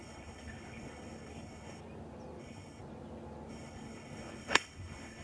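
A single sharp click of a wedge striking a golf ball on a short pitch shot, a little under five seconds in, over a faint steady background.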